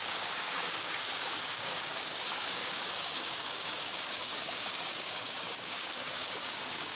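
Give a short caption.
Mountain stream flowing over rocks in a steady rush, with water splashing past a boulder.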